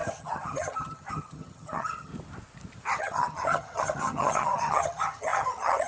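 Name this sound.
dog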